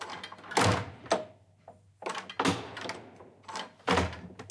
Open and Closing Door multiple times
close, closing, door, open, opening, wooden